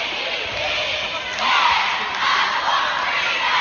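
Cheerleading squad shouting a cheer in unison over crowd noise, with a few dull thuds.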